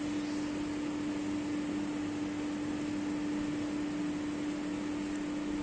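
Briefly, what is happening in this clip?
Steady fan hum: a constant low drone with an even hiss over it, unchanging throughout.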